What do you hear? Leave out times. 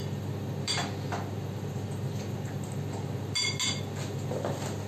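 A metal serving spoon clinks and scrapes against a pan and a ceramic plate as chicken and potato stew is dished out, in a dozen or so short, irregular clinks.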